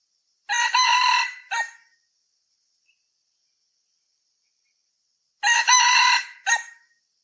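Male red junglefowl crowing twice, about five seconds apart. Each crow is a long call followed by a short, clipped final note. A faint steady high tone sits underneath.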